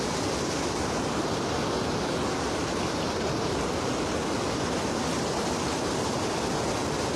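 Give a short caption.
Steady rushing of a shallow river flowing over stones.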